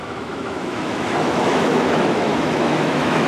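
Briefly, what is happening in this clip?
V/Line VLocity diesel multiple unit passing at speed.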